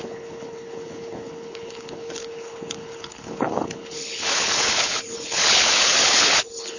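Cordless angle grinder cutting galvanized steel tube in two short passes of about a second each, a loud hiss about four seconds in, between light clinks of the tube being set in the steel bench vise.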